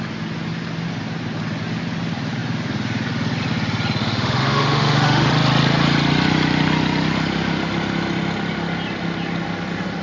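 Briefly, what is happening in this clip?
Motor vehicle engines over a steady hiss, which the title suggests is rain.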